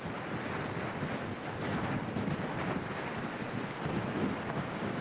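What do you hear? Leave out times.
Steady rush of wind on the microphone of a camera on a moving bicycle, mixed with the noise of rough surf breaking close by.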